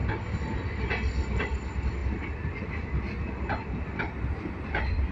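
Passenger coaches of an express train rolling past at low speed. A steady low rumble runs under it, with a few irregular sharp clacks as the wheels cross rail joints.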